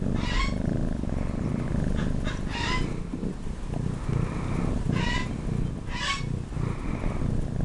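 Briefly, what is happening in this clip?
Kitten purring steadily close to the microphone, with several brief sharper sounds over the purr.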